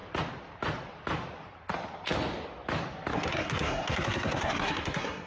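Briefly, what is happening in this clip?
Gunfire in a street clash.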